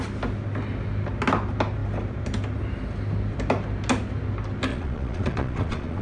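Scattered light clicks and taps of mounting hardware against a plastic fender flare as a nut is worked onto its bolt by hand, over a steady low hum.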